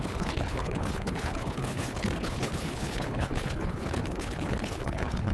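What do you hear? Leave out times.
Running noise of a moving passenger train: a loud, steady rush packed with fine rattling clicks, with wind on the microphone. It starts suddenly.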